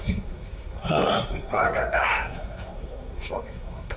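A man laughing softly in a few short breathy bursts, about a second in and again around two seconds, over a low room hum.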